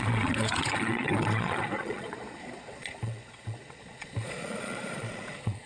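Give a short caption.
Scuba diver breathing through a regulator underwater.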